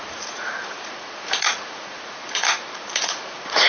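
Fingerboard (finger skateboard) clacking against the floor as it is popped and landed in ollie attempts: two sharp clicks about a second apart, then a few fainter taps near the end.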